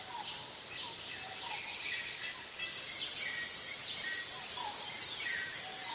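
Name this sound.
insects and birds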